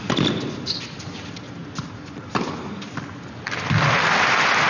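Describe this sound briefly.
Tennis ball bouncing and being struck by rackets in a long baseline rally, each hit and bounce a sharp knock echoing around an indoor arena.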